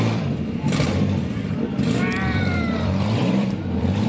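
Compact demolition derby cars' engines running and revving, their pitch rising and falling, with sharp metal knocks about a second in. About two seconds in, a brief high squeal falls in pitch above the engines.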